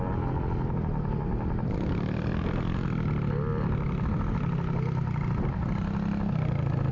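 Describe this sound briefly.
Dirt bike engine revving up and down as the bike is ridden hard around a motocross track.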